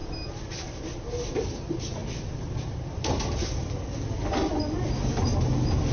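Background noise in a vegetable market: a steady low rumble with scattered light clatters and one sharp knock about three seconds in.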